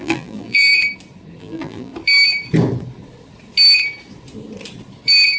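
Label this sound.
printer alarm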